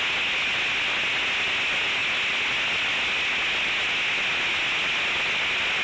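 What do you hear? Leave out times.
Radio-controlled trainer model airplane in flight, its motor and propeller heard from a camera on board: a loud, steady hissing rush with a faint steady hum beneath it, mixed with wind on the microphone.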